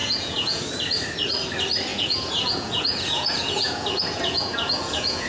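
A bird calling over and over: a short, high chirp repeated evenly about three times a second.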